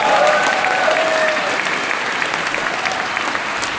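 Crowd applauding, with a few faint cheers in the first second or so, slowly dying down.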